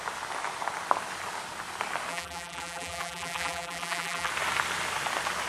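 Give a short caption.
Car tyres crunching over a gravel road as an SUV rolls slowly in.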